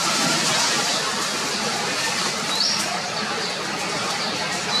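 Outdoor ambience with a steady hiss, over which a bird gives two short, rising high chirps about two seconds apart.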